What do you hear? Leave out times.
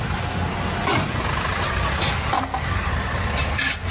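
Steady rumble of road traffic, with occasional sharp metal clinks and scrapes from a flat spatula working on a dosa griddle.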